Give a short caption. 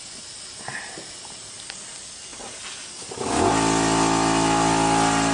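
Compressed air hissing as the compressor hose is coupled to the adapter in a spark plug hole.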